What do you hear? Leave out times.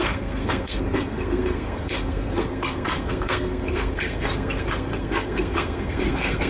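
Fresh herbs and crisp greens being picked, torn and snapped by hand from a platter.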